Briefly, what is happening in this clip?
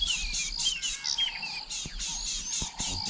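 Wild birds calling.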